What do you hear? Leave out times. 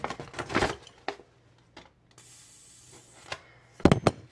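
Paper and a lighter being handled: rustling of a sheet of paper and small clicks and knocks.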